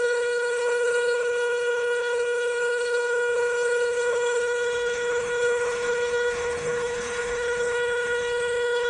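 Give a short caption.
Fire station alarm siren sounding the call-out, holding one steady tone.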